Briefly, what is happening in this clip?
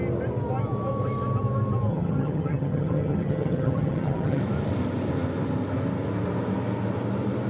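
A field of dirt-track modified race cars' engines running together in a loud, steady pack sound, their revs rising and falling as the cars run through the turn.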